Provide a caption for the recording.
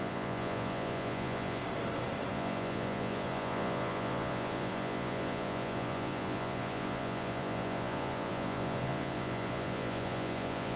Saws buzzing in busy neighborhood wood shop
The sound of saws cutting wood in a residential neighborhood woodshop. Also, birds chirping, traffic passes, and an occasional prop plane can be heard faintly overhead.
ambience, ambient, birds, circular-saw, construction, cut, cutting, electric-saw, field-recording, hardware, lumber, neighborhood, saw, skil-saw, traffic, wood, woodshop, woodworking